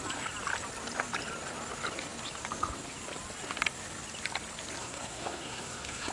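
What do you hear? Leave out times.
Hands groping through wet mud and shallow water, making scattered small squelches and splashes, over a steady high-pitched drone.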